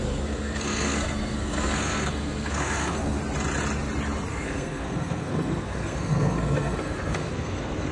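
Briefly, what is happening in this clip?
Semi-automatic liquid capsule filling machine running.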